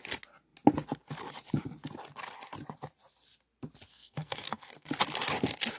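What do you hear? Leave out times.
Cardboard box flaps and plastic stationery packaging being handled: rustling and crinkling in irregular bursts.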